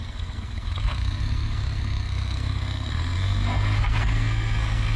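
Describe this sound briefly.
Honda Foreman 450 ATV's single-cylinder engine running under way along a dirt trail.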